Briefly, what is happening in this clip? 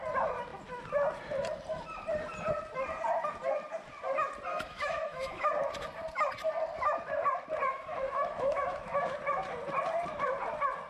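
A pack of beagles baying in chorus on wild boar, many voices yelping and giving tongue over one another without a break.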